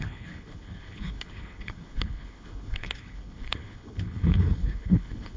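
Rustling from the camera wearer moving, with wind on the microphone and scattered faint clicks; the rustling gets louder about four and a half seconds in.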